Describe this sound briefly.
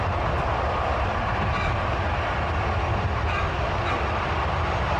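Distant Boeing 737-200 on landing approach: steady engine noise from its Pratt & Whitney JT8D low-bypass turbofans, growing slightly louder as it nears. Faint ticks come now and then.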